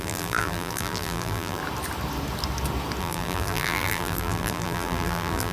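Shih-poo puppy gnawing a stick chew: faint, irregular chewing clicks and ticks of teeth on the chew, with one sharp click about half a second in.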